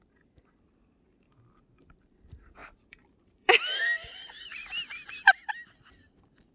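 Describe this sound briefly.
A person laughing.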